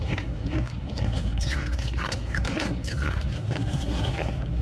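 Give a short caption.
Thick freezer frost buildup crunching as it is crushed by hand.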